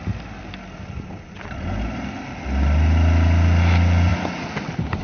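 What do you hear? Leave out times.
Peugeot 301 car crawling over a rough gravel road with its engine running as a low hum.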